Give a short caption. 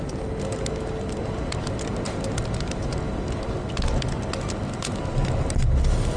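Close-miked hand embroidery: a needle pushed through cotton fabric stretched in a wooden hoop and floss drawn through, giving scattered small clicks and soft pulls.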